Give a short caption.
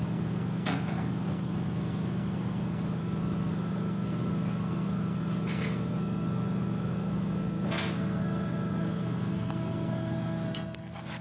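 Steady low mechanical hum of running machinery.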